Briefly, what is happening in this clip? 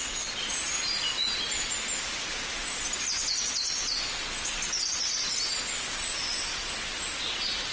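Small birds chirping and twittering in quick, high, scattered calls over a faint steady hiss.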